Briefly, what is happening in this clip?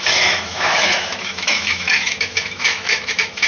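Dishes being washed by hand at a kitchen sink: many sharp clinks and knocks of crockery and utensils.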